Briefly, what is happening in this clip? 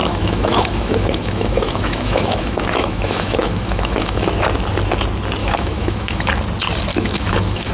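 A person chewing a mouthful of sushi roll: irregular wet clicks and soft crunches of the mouth.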